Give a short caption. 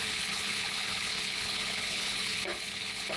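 Diced potatoes sizzling steadily in hot oil in a frying pan. They are still pale and frying toward golden.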